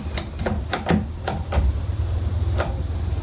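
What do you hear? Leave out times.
One-handed bar clamps being fitted and squeezed onto a wooden guitar rim.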